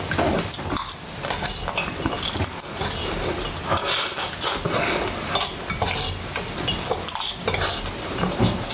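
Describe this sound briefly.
Close-miked eating sounds: wet chewing of a mouthful of palabok noodles, with spoon and fork clinking and scraping on the plates, in a dense run of irregular clicks and crackles.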